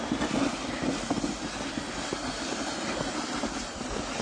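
Plastic sled sliding over packed snow, a steady scraping rumble, with crunching footsteps in the snow.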